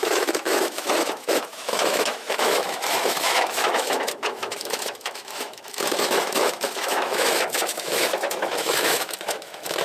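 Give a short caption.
Metal rings scraping and clicking as they are slid onto a rolled-up thin sheet-metal stove chimney.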